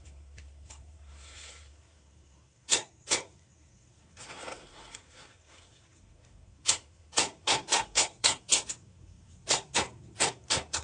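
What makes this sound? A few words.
staple gun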